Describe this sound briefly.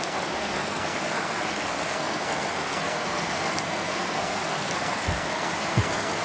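Heavy downpour.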